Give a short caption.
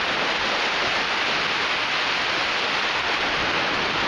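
Ocean surf washing onto a sandy beach, heard as a steady, even rush of noise.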